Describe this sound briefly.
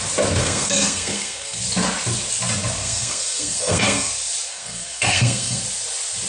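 Kitchen faucet running steadily into a stainless-steel sink as pots and pans are washed, with irregular clanks of metal cookware knocking against the sink and each other.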